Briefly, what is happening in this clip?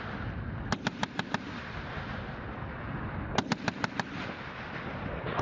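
Bursts of rapid automatic gunfire.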